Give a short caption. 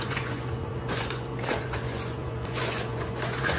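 Handling noises.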